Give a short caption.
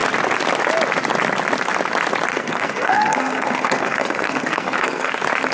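Wedding guests applauding steadily, many hands clapping at once, with a few voices calling out in cheers.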